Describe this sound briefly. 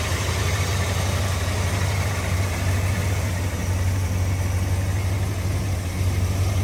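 Ford 460 cubic-inch big-block V8 with a four-barrel carburettor idling steadily, heard from the open engine bay.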